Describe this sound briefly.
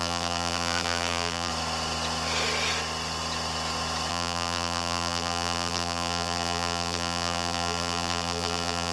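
Portable milking machine's vacuum pump running with a steady hum while the milker is on the cow.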